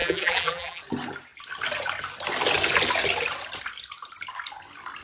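Bathwater splashing and sloshing in a shallow bathtub around a Labrador retriever puppy being bathed, in two stretches, the second the longer, dying away near the end.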